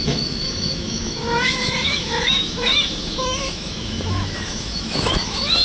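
A kitten meowing: a run of short, high mews around the middle, then one longer meow that rises and falls near the end.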